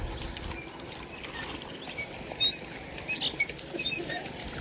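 Wet jute stalks and fibre being handled at the water's edge: light splashing with a few sharp clicks of stalks knocking together about three and a half seconds in. Small birds chirp briefly and repeatedly over a low rumble.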